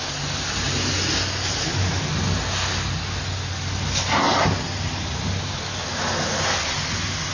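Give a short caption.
Carpet extraction wand drawing hot-water rinse across carpet: a steady vacuum hum and hiss.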